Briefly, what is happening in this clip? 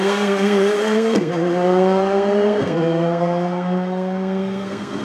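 Citroën C3 R5 rally car's 1.6-litre turbocharged four-cylinder engine accelerating hard through the gears.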